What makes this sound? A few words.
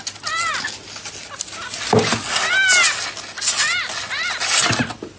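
animal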